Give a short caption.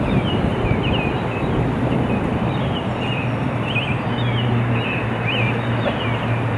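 Outdoor ambience: a steady rushing noise with a low hum beneath it, over which small birds chirp repeatedly in short, high chirps.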